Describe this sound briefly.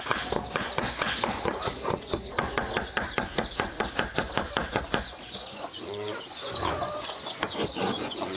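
Chickens clucking and calling throughout.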